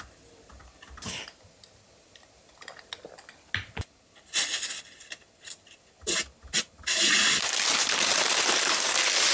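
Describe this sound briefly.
Intermittent clinks, scrapes and knocks of household items being handled.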